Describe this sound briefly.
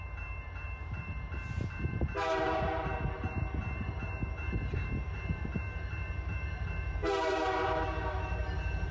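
Approaching CPKC freight train led by an SD30C-ECO locomotive sounding its Nathan K3L air horn in four blasts.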